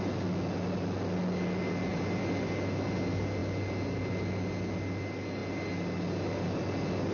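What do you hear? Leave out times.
Steady, loud rushing noise with no clear pitch, like strong airflow or machinery.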